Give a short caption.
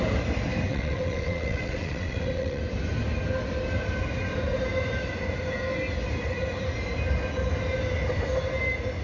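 Loaded double-stack intermodal freight cars rolling past on the rails.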